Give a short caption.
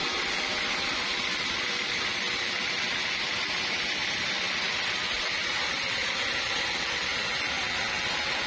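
Sawmill saw cutting through a large teak log: a steady, even rushing noise with no breaks, strongest in the upper range.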